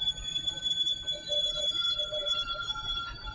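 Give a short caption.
Freight train of covered grain hopper cars rolling past, with a low rumble and steel wheels squealing in several high sustained tones that shift in pitch.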